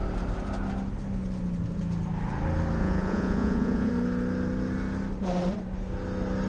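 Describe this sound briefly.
Race car's engine heard from inside the cockpit, driven hard: its pitch climbs and drops again several times as the throttle is worked.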